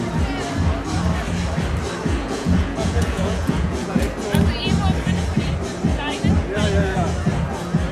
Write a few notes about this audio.
1st may soundwalk with udo noll, the city, the country & me: may 1, 2011